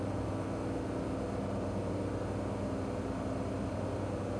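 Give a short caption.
Steady low machinery hum of running plant equipment.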